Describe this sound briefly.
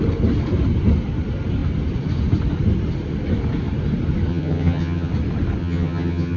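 Bombardier R142 subway car running between stations, heard from inside the car: a steady low rumble of wheels on rail.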